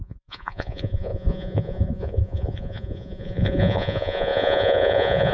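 Several sharp knocks and splashes as a handheld camera is plunged into the sea. After that comes the muffled sound of the submerged microphone: a low rumble with a steady droning hum that grows louder about three and a half seconds in.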